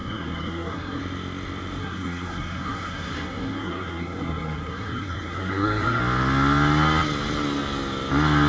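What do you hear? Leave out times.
Motorcycle engines idling and being revved in short rising-and-falling sweeps.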